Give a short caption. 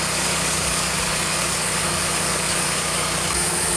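Wood-Mizer LT15 portable sawmill's engine running steadily.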